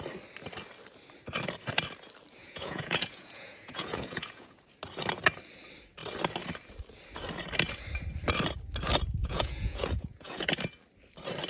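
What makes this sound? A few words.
pick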